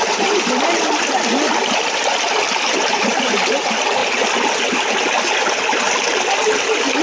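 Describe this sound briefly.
Small rocky stream running and trickling over stones: a steady rush of water.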